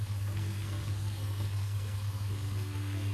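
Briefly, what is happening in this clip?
Sliced carrots, potatoes and green beans sizzling and bubbling in a little water in a frying pan as they are stirred with a spatula, over a steady low hum.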